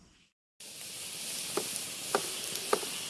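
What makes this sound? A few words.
frying sausage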